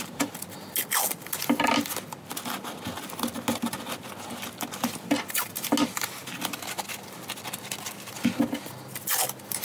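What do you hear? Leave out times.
Masking tape being pulled off the roll and torn in short, irregular rips, with crumpled newspaper crinkling as the tape is pressed around a papier-mâché puppet head.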